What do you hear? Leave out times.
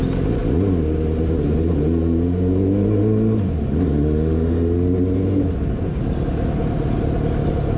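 Yamaha FZ6's 600cc inline-four engine heard from on the bike while riding, accelerating up through the gears: the pitch climbs in each gear and drops sharply at each upshift.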